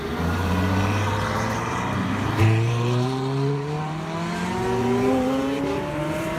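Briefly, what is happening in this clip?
Ferrari sports cars accelerating hard away one after another. Each engine's pitch climbs through the gears and drops sharply at every upshift, and the cars overlap as the next one pulls off.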